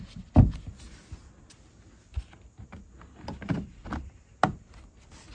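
Plastic housing halves of a cordless impact driver being fitted together and the tool handled on a wooden bench: a series of irregular knocks and clunks, the loudest just under half a second in.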